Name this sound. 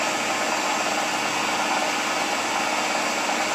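wood lathe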